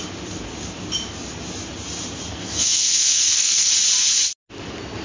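Cat lapping from a bowl, with faint wet ticks, then a loud steady hiss that starts about halfway through and cuts off suddenly near the end.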